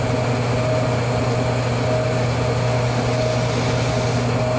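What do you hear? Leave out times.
Electric potter's wheel running, its motor giving a steady low hum.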